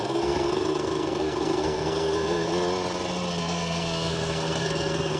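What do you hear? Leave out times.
Yamaha Blaster's 200cc two-stroke single-cylinder engine, fitted with a full aftermarket exhaust, running steadily under way on a dirt trail. The note wavers.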